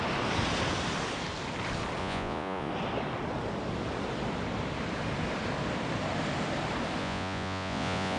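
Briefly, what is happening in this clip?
Stormy Black Sea surf on a sandy beach.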